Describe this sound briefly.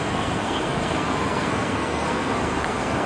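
Steady rushing background noise.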